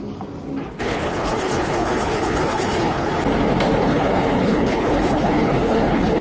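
A steady whirring machine noise starts abruptly about a second in and cuts off suddenly near the end.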